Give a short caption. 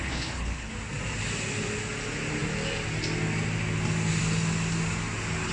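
Steady low mechanical hum with a hiss over it, and a few faint clicks as wet hickory chips are dropped by hand into the smoker's chip tray.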